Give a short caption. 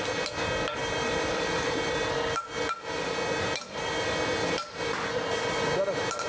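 Hand hammer striking metal during cylinder-head repair: about a dozen sharp blows at an irregular pace.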